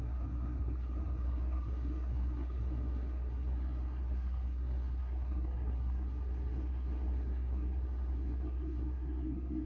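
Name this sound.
diesel train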